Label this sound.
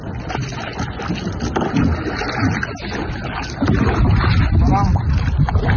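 wind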